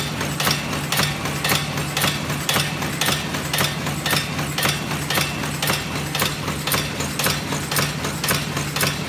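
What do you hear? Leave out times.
Favorit 140 horizontal powder filling and packaging machine running steadily: a constant motor hum under a fast, regular clicking from its cycling mechanism.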